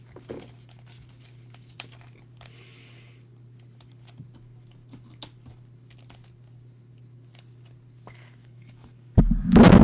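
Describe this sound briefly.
Trading cards and plastic top-loaders handled on a table: faint scattered clicks and rustles over a steady low electrical hum.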